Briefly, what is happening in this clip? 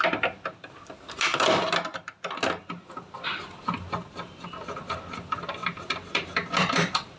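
Hand tools working on the plastic control-panel housing of an Electrolux washing machine while the door switch is taken out: irregular clicks, knocks and scrapes of pliers and a screwdriver against plastic and wiring.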